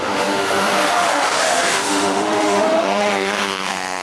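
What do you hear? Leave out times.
Racer 250 class autocross buggies racing on a dirt track, their engines revving and dropping in pitch several times over.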